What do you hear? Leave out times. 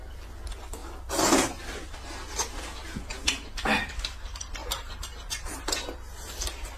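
Noodles being slurped from a metal bowl, with chopsticks clicking and scraping against the bowl.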